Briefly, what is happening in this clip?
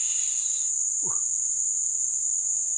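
Steady, high-pitched chorus of insects such as crickets or cicadas, shrilling without a break. It is the loudest sound throughout.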